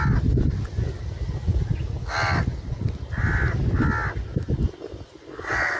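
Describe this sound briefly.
Crows cawing repeatedly, in runs of two or three harsh caws, over a low rumble.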